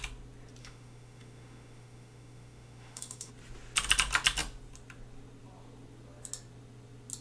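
Typing on a computer keyboard in short, irregular bursts of key clicks, with the longest and loudest flurry a little past the middle.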